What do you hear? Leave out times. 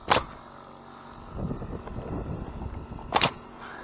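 Bostitch pneumatic coil roofing nailer firing nails through ridge vent into an asphalt shingle roof: about sixteen sharp shots, mostly in quick pairs.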